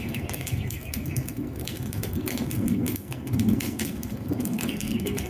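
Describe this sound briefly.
Wood campfire crackling and popping, with steady low burning noise under dense sharp snaps.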